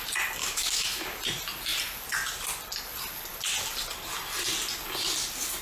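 Boiled crawfish being eaten: wet sucking and slurping as the meat and juice are sucked from the shells, in irregular short noises a second or so apart.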